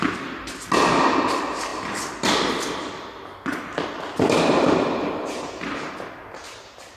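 Tennis ball being struck by a racket and bouncing on the court, about six sharp impacts a second or so apart, the loudest about half a second in and near the middle, each ringing out in the reverberant indoor hall.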